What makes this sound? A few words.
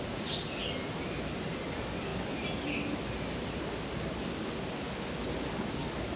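bird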